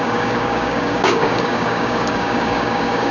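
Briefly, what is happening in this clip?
Perfume being poured through a funnel into a clear plastic spray bottle, with glass and plastic bottles clinking as they are handled.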